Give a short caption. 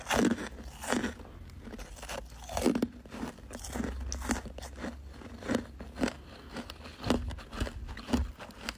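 Close-up biting and chewing of powdery freezer frost.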